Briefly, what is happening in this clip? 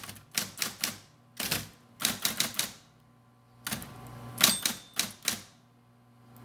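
Smith Corona Coronet Super 12 electric typewriter being typed on: rapid runs of keystrikes in bursts with short pauses between, over the steady hum of its running motor.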